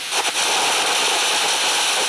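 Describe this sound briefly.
Air carbon arc gouging at 300 amps: a copper-coated carbon electrode arcing against steel plate while a jet of compressed air blows the molten metal out of the gouge.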